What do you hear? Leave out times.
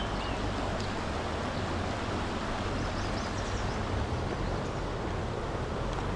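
Steady rush of creek current flowing around a wading angler's legs.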